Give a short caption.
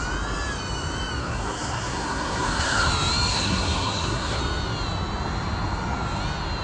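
FPV cinewhoop drone (GEPRC CineLog35) flying, its motors and ducted propellers giving a high whine that wavers up and down in pitch as the throttle changes.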